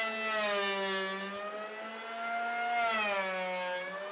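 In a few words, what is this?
power planer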